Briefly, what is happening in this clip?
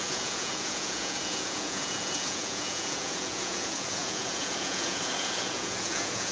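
Veneer peeling lathe and other plywood-mill machinery running: a steady, noisy din with a constant low motor hum.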